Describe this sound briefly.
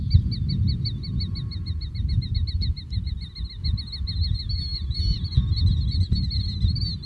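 Killdeer calling in a long, rapid series of high, repeated notes. A low rumble runs underneath.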